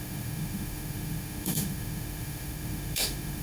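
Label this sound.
mouse click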